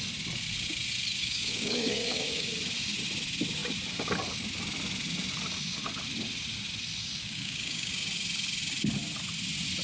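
A steady, high-pitched insect chorus drones from the shoreline trees, with a few short knocks and clatters of gear being rummaged through in a boat hatch.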